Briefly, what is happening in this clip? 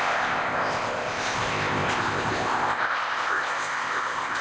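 Ice hockey skates carving and scraping the ice in a steady hiss, with occasional sharp clacks of sticks and puck, over a low steady hum.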